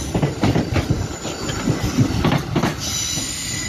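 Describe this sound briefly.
Train wheels knocking over rail joints and pointwork, with high-pitched flange squeal from the wheels on the rails.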